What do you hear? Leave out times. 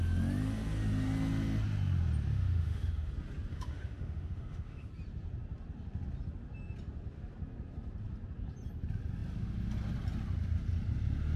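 Street traffic of motorcycles and cars passing.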